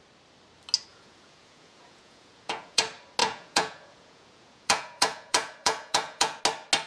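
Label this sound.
hammer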